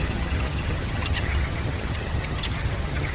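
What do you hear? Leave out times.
Wind rumbling on the microphone, with a few faint clicks of climbing gear being handled as an anchor of slings and carabiners is rigged.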